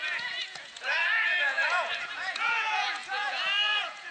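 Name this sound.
shouting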